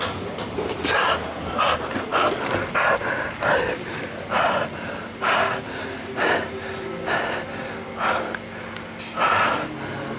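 A man breathing hard in heavy gasps, about one a second and slowing a little toward the end, as he catches his breath after a set of hack squats taken to failure.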